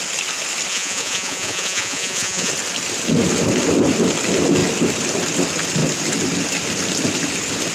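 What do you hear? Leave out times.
Heavy rain falling steadily, with scattered close drops ticking.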